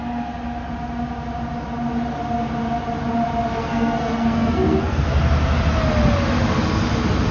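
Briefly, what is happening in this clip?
A train approaching and passing close by. A hum of several steady tones grows louder.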